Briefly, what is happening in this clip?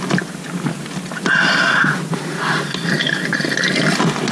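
Irregular crinkling of a food wrapper and rustling of cardboard, with scattered small crunches and clicks, as a person eats and shifts about inside a cardboard box.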